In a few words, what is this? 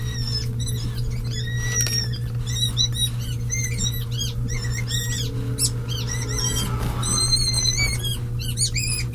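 bird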